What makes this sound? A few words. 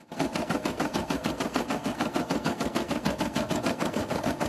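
embroidery machine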